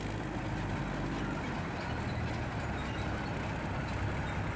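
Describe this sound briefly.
Full-size ISU-152 self-propelled gun driving slowly on its tracks, its V-2 V12 diesel engine running at a steady, loud low rumble.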